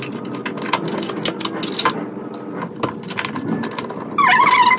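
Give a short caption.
Scattered small clicks, knocks and light rattles of chair parts and hardware being handled during assembly.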